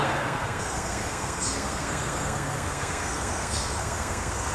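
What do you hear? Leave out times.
Insects trilling steadily in woodland.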